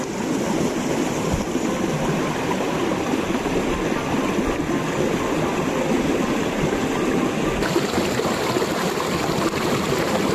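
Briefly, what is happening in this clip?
Shallow stream rushing and splashing over rocks, a loud, steady water noise.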